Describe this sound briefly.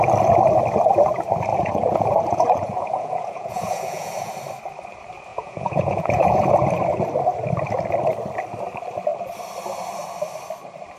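Scuba diver breathing through a regulator underwater.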